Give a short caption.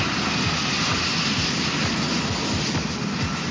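Jet airliner engines running as the aircraft taxis: a steady rushing roar with a high whine that slowly falls in pitch.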